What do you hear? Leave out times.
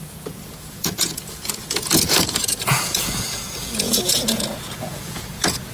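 A flip key clicking and rattling against a 2002 Porsche Boxster's ignition lock as it is inserted and turned: a scatter of separate light clicks.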